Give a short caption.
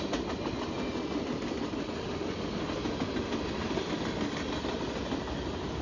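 Freight train cars (coal hoppers, tank cars and autoracks) rolling steadily past, a continuous rumble with wheels clacking over the rail joints and a few brief high-pitched squeaks.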